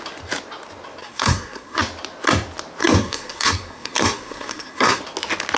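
Fluffy shaving-foam slime being kneaded and squeezed by hand, giving irregular sharp sticky pops and clicks, about one or two a second.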